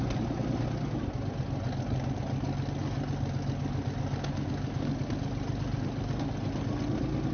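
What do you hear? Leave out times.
Comet tank's Rolls-Royce Meteor V12 petrol engine running at a steady idle just after startup, its engine speed rising and falling slightly a few times.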